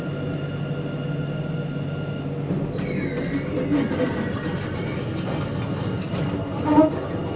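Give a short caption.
Electric tram running: a steady hum with faint whining tones, and sharp clicks here and there.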